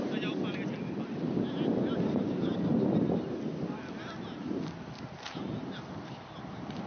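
Wind buffeting the microphone in uneven gusts, with distant shouting voices and a single sharp knock about five and a half seconds in.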